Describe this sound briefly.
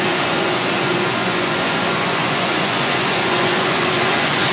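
Loud, steady machinery noise inside an industrial plant: an even rushing sound with a few faint, steady hums mixed in, unchanging throughout.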